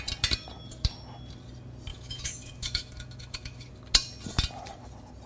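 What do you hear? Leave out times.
Snap-together sheet-metal rails and uprights of an Aprilaire 1213 upgrade-kit filter frame clinking and clicking as they are handled and snapped together: a scatter of sharp metallic clinks, a few of them louder knocks.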